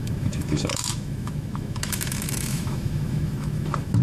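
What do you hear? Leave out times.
Handling noise from reassembling an electric can opener: light clicks, taps and rustles of the plastic housing and cord being fitted together, and a multi-bit screwdriver being picked up, with a few sharper knocks spread through.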